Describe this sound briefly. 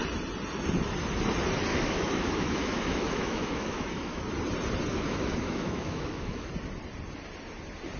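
Sea surf breaking and washing through a breakwater of concrete tetrapods: a loud, continuous rushing that swells with each incoming wave and eases between them.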